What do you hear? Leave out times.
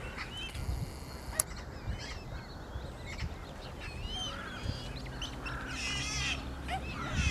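Mute swan cygnets peeping.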